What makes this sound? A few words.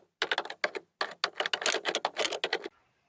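keyboard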